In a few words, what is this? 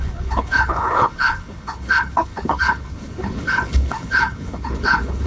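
chicken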